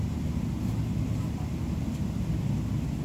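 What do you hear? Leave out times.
Steady low rumble inside a jet airliner's cabin as the aircraft taxis slowly, with a few faint clicks scattered through it.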